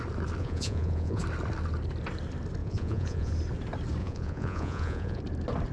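Steady low rumble of a boat's idling engine, with a few short, sharp clicks and splashes while a spinning reel is cranked against a hooked fish.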